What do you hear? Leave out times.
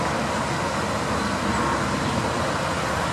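Steady, even rushing noise of distant city traffic, with no clear bird calls standing out.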